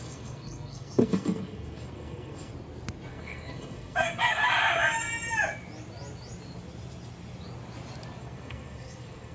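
A rooster crows once, loudly, about four seconds in, the call lasting about a second and a half, over a steady low hum.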